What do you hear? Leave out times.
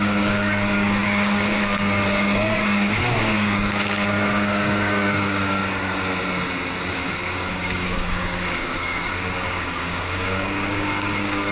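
Kawasaki Jetmate jet boat's two-stroke engine running under way, its pitch rising and falling several times as the throttle is worked, over the steady hiss of the jet's spray and rushing water.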